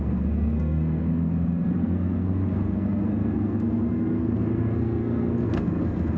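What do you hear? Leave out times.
Ford Mondeo's 1.8 TDCi turbodiesel engine and tyre noise heard from inside the cabin while cruising, a steady low drone whose pitch creeps slowly upward.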